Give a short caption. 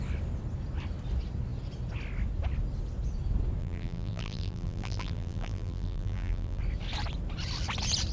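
European starlings and house sparrows chirping and calling.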